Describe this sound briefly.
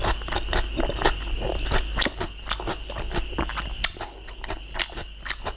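Close-miked chewing of a mouthful of pork rib curry and rice.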